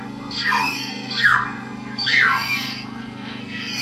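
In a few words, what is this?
parrot chick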